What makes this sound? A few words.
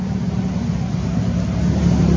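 vehicle engine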